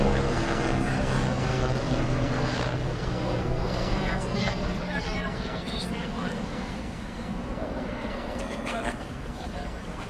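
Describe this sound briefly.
Propeller airplane flying past.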